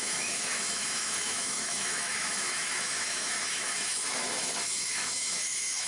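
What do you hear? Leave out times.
Hand-held gas torch flame hissing steadily while heating a small habaki collar for silver soldering.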